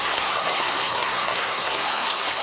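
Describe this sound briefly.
Large audience applauding.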